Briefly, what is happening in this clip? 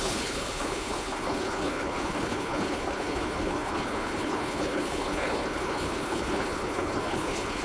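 Interior of a 2009 NABI 40-SFW transit bus heard from the rear seats: its Caterpillar C13 diesel engine running with the engine cooling fans on, a steady drone and hum.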